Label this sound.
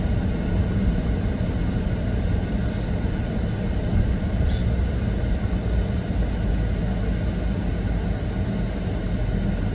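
vehicle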